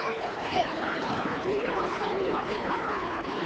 via 4 Novembre, Parabiago, Scuole Manzoni